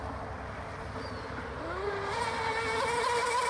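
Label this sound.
RC boat motor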